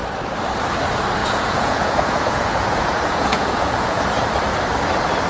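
Steady traffic noise of vehicles passing on an interstate highway.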